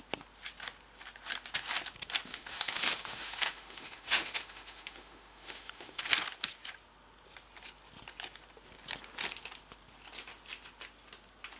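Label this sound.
newspaper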